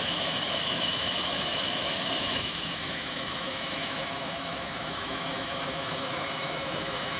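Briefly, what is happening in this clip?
Sawmill band saw running and slicing a rain tree log lengthwise into slabs.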